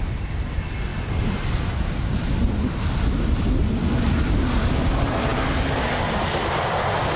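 Boeing 747's four jet engines at high power as the jet rolls past on its takeoff run: a heavy, steady roar with a faint high whine, growing louder through the first half and then holding.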